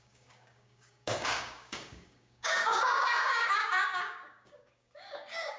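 A sharp smack about one and a half seconds in, then two girls shrieking loudly and breaking into giggling laughter.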